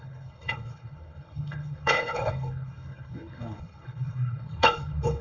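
Metal tongs clinking against a frying pan and dish while toppings are placed: several sharp clinks with short metallic ringing, the loudest about four and a half seconds in.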